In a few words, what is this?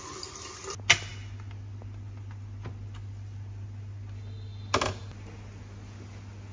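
water tap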